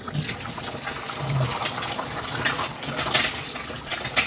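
Egg frying in oil in a frying pan over a gas flame, a steady sizzle with scattered crackles.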